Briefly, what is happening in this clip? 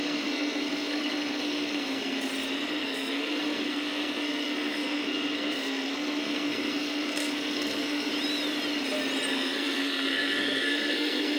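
Electric drive motors of a Volvo-liveried scale RC crawler excavator whining steadily as it works, with a high ringing overtone. The pitch dips briefly several times as the motors take load.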